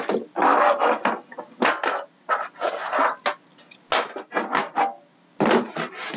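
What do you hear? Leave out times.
A sealed trading-card box being unwrapped and opened by hand: plastic wrap crinkling and rustling in irregular bursts, with sharp clicks and knocks from the box lid and packaging.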